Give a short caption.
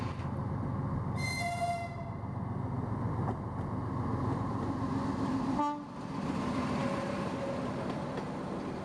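TU7A narrow-gauge diesel locomotive's engine running steadily as it approaches, growing louder.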